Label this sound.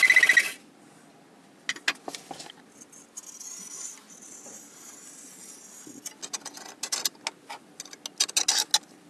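saw set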